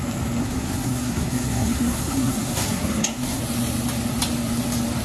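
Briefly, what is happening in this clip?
Fried rice sizzling on a hot steel hibachi griddle while a chef stirs and chops it with metal spatulas, with a few sharp clicks of the spatulas on the steel. A steady low hum runs underneath.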